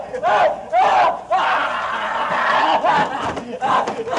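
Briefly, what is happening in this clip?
A man crying out over and over in anguish, in short wailing cries broken by sobbing.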